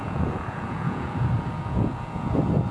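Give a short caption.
Wind buffeting the microphone of a moving motorcycle, with the motorcycle's engine running steadily underneath.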